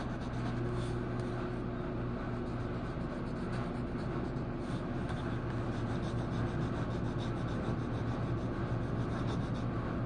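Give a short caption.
Scratching of colouring on paper over a steady low hum inside a truck cab.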